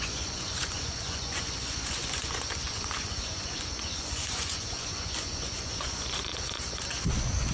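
Thin wild-vine strips rustling and clicking as they are handled and woven into a basket base. A steady high insect drone runs underneath, and a low rumble comes in near the end.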